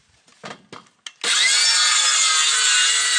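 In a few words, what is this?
circular saw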